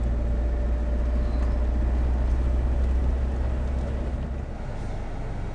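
Steady low rumble of a van's engine and road noise, heard from inside the cab while driving. The deep drone drops off about four seconds in.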